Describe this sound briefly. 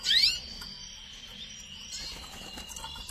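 Red mosaic canary hens calling.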